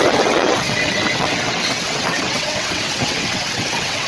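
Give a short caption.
Steady rushing noise on board a Dumbo the Flying Elephant ride car as it turns and rises: wind and ride machinery.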